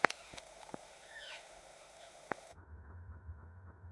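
Birds in gum woodland give a few short, arching whistled calls about a second in, among sharp clicks, over a faint steady hum. Near the end the sound changes abruptly to a dull low rumble with a few knocks.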